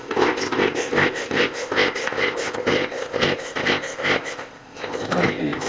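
Handheld pull-cord food processor chopping garlic and red peppers: a rasping whir with each quick pull of the cord, about three pulls a second, with a brief pause about five seconds in.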